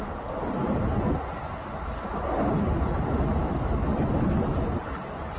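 Keikyu 1000 series electric train running, heard from inside the driver's cab: a loud, uneven rumble of wheels on the rails that swells and dips.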